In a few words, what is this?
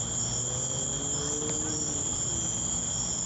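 cricket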